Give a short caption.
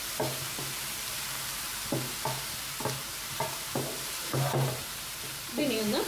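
Chicken pieces sizzling in oil in a nonstick frying pan with a steady hiss, stirred with a wooden spatula that knocks and scrapes against the pan at irregular moments.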